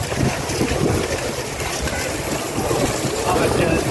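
Wind buffeting the microphone with an irregular low rumble during an outdoor walk, with faint voices of people nearby toward the end.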